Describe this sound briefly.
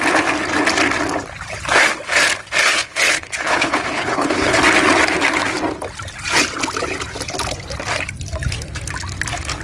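Water sloshing in a plastic basin as a woven bamboo basket of live snails and small clams is swished through it in repeated swells, the shells clicking against each other and the basket.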